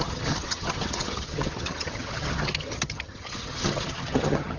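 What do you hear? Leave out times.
Hiking footsteps on a dirt and stone trail: an irregular run of crunching steps with rustling and small crackles.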